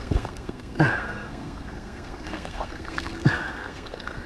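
Water sloshing and swishing through weeds in a slow rhythm, about once every two and a half seconds, as a person moves through weedy pond water.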